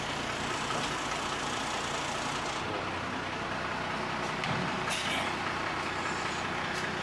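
Crane truck's engine running steadily to power the hydraulic boom as it lowers a load, with a few short sharp knocks a little past halfway and again near the end.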